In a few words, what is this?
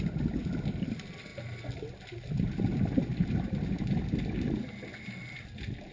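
scuba bubbles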